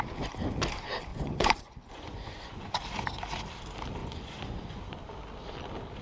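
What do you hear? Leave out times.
BMX bike rolling over concrete pavement.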